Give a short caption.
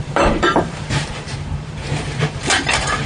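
Glass dishes clinking and knocking together as pieces of a pressed-glass tableware set are handled and lifted out of a box: several separate clinks with brief ringing.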